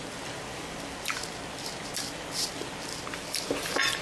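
Soft mouth sounds of tasting raspberry jam off a spoon, with a few faint smacks. About four seconds in, a metal spoon is set down on the table with a short clink, the loudest sound.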